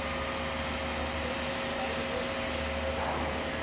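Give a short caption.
Heavy crawler crane's diesel engine running steadily, with a constant pitched whine over a low rumble.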